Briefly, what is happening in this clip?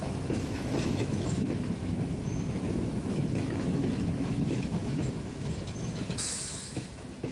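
A diesel-hauled passenger train passing close alongside on the next track, heard from the open window of another moving train.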